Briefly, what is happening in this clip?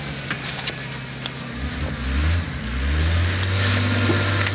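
Ford Bronco engine revving up and dropping back again and again as the truck churns through mud and tall grass.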